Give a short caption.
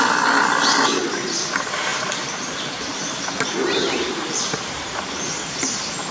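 Forest birds calling.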